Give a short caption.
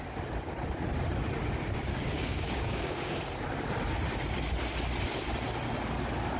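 Wind buffeting the microphone.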